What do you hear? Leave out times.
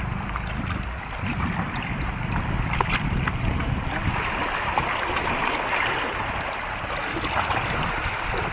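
Wind buffeting the microphone over the steady wash of sea waves against shoreline rocks.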